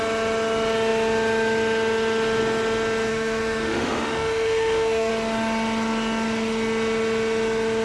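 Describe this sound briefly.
Hydraulic cardboard baler and its feed conveyor running: a steady mechanical hum and whine with several held pitches.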